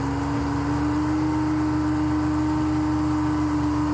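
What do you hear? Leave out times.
Gradall excavator's engine running steadily while the machine digs and swings.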